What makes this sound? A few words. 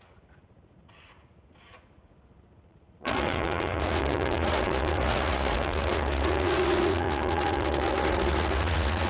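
motorcycle engine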